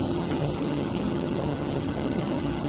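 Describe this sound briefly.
Caterpillar 320 crawler excavator's diesel engine working hard with its hydraulics, a loud, steady rumble heard close up as it digs and loads soil.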